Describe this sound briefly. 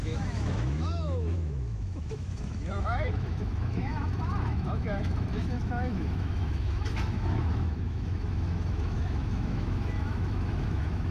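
Long-tail boat engine running steadily under way, a loud low drone driving the boat along the canal.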